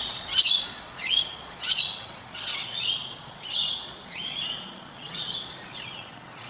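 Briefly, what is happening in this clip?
A bird calling over and over.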